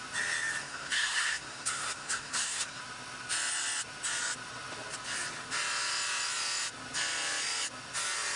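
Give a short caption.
Cloth buffing wheel spinning on a polishing machine, hissing as the metal lighter case is pressed against it and lifted off again and again, so the hiss comes and goes in short stretches with brief gaps.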